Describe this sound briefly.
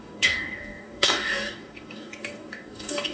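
Metal tongs clinking against a glass jar several times, the glass ringing briefly after some strikes, with wet splashes and drips as chipotles in syrup drop into the jar.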